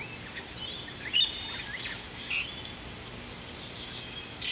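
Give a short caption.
Steady, high-pitched insect drone with many short bird chirps and calls over it.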